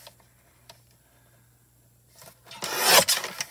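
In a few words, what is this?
paper trimmer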